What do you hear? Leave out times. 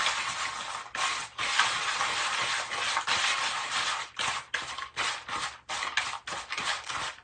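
Wooden popsicle stick stirring and scraping grated polymer-clay cheese coated in Mod Podge around a paper bowl.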